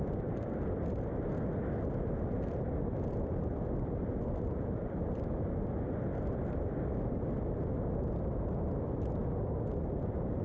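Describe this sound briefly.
Steady, loud rush of wind and water noise from a small motorboat under way across choppy water, with faint light ticks scattered through it.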